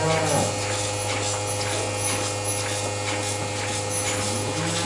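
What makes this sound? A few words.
cow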